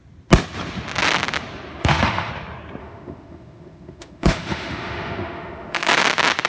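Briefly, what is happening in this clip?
Aerial fireworks going off.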